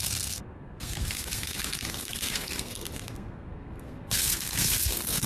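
Paper crumpling and tearing, as a series of crackly rustling bursts with short pauses between them; the loudest tear starts abruptly about four seconds in.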